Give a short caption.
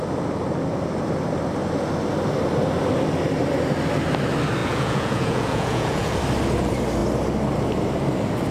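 Two SUVs, a Toyota 4Runner and a Lexus GX, drive along a dirt trail. Their engines and tyres on the dirt grow steadily louder as they approach.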